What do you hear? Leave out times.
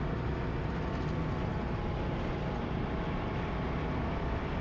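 Motorbike riding in city traffic.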